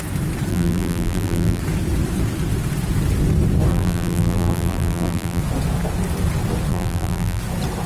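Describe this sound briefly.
Steady rain with thunder.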